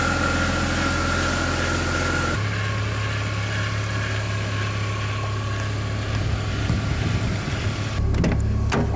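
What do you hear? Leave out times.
BMW E46 wagon's straight-six engine idling steadily.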